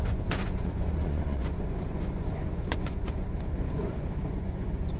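A narrowboat's engine running steadily, a low even throb, with a few faint clicks over it.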